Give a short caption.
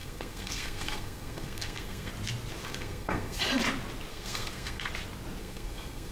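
China teacups and saucers clinking a few times as they are picked up and set down.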